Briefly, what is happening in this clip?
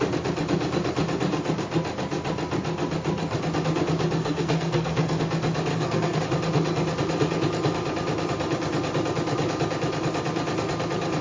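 CNY E900 computerized embroidery machine stitching a design: the needle strikes in a rapid, steady clatter as the embroidery arm moves the hoop.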